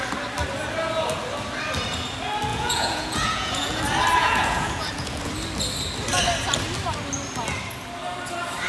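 A basketball bouncing on a hardwood gym floor during a youth game, with players and spectators calling out throughout.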